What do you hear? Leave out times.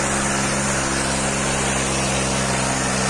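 John Deere 5310 tractor's three-cylinder diesel engine running steadily under heavy load, dragging two disc harrows through the soil.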